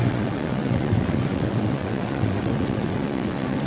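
Steady low rumble of a large indoor arena's ambience: crowd murmur from packed stands and hall noise. A sharp click right at the start and a fainter one about a second later.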